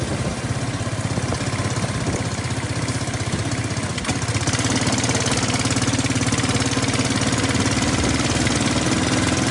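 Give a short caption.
Predator 212 single-cylinder engine on a Mudskipper surface-drive mud motor, running under way through a header pipe and SuperTrapp disc muffler.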